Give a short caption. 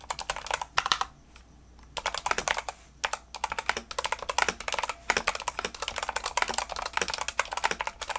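Fast, continuous typing on a Dustsilver D66 mechanical keyboard with Gateron Brown tactile switches.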